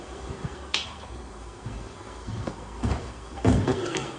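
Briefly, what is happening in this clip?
Footsteps on a debris-strewn floor.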